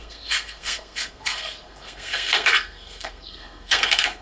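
Short knocks and clatters of framed mesh noodle-drying trays being handled, with a quick rattling cluster about four seconds in as a tray is gripped and lifted.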